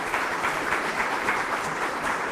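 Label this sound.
applause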